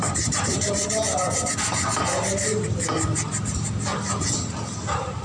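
Crayon rubbing on paper, colouring in with quick back-and-forth strokes, several a second, easing off in the middle and picking up again near the end.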